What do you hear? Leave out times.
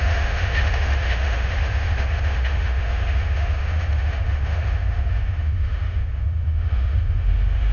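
A car driving, heard from inside the cabin: a steady low rumble of engine and tyres with road hiss above it.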